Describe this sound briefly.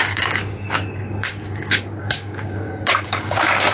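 Hard plastic toy fruit and vegetable pieces clattering and clicking against each other and a plastic basket as they are handled.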